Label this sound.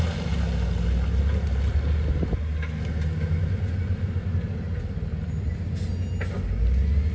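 diesel engine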